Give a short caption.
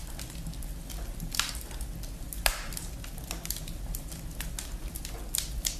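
Wood fire in a fireplace crackling, with irregular sharp pops scattered through it over a steady low hum.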